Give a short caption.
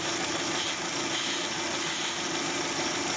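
2000 Dodge Neon's 2.0-litre four-cylinder engine idling with a misfire while water is squirted in short bursts onto the number one intake runner. Water sucked in through the torn intake manifold gasket makes the idle run rougher, which confirms the vacuum leak as the cause of the cylinder-one misfire.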